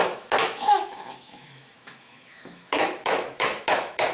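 A toddler bangs on a plastic high-chair tray, a few sharp knocks at first, then after a pause a fast run of knocks about three a second.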